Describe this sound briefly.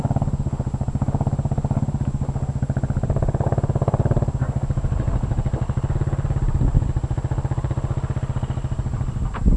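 Dual-sport motorcycle engine from the rider's own bike, heard through a helmet camera.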